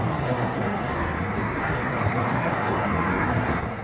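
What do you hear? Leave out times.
Road traffic passing on a city street: a steady noise of vehicles that swells and fades as they go by.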